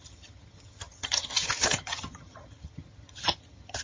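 A Digimon trading card booster pack's foil wrapper being torn open, crinkling, with a sharp crackle near the end as the cards come out.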